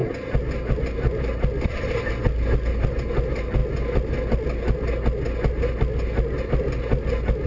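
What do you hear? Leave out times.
The starter motor of a Robin light aircraft cranks its piston engine.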